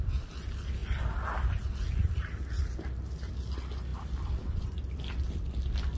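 Water from a garden hose spraying onto a horse's wet coat and dripping and trickling off onto the ground, with scattered small drip ticks. A steady low rumble runs underneath.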